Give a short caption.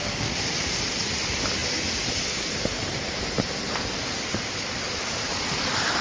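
Small woodland stream cascades.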